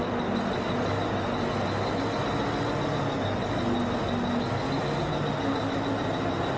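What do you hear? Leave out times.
Caterpillar wheel loader's diesel engine running under load as it pushes a huge stone block onto a flatbed trailer, with a steady high whine throughout.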